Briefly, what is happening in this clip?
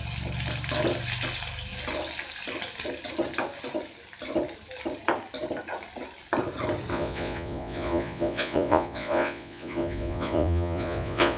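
Onions, curry leaves and green chillies frying in hot oil in a metal kadai.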